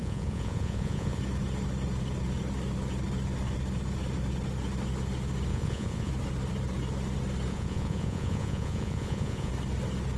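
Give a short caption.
Military transport aircraft's engines droning steadily, heard from inside the cargo hold with the rear ramp open in flight. A deep, even hum sits under a thin high whine and a wash of air noise.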